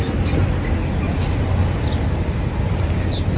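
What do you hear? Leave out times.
Street cat sneezing.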